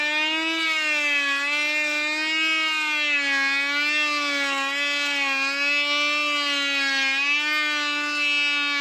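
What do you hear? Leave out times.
Table-mounted router spinning a molding bit, a steady high whine as a wooden strip is fed through the cut.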